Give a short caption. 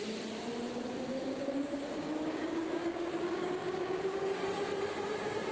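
Metro train pulling out.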